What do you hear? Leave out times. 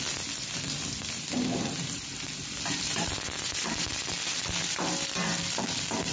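Chopped garlic sizzling in hot sesame oil in a stainless steel frying pan.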